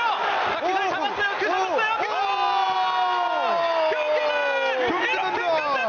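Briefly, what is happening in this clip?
Men yelling excitedly in rapid rising-and-falling shouts.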